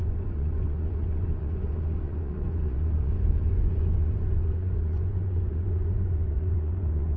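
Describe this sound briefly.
A car being driven, engine and road noise heard from inside the cabin.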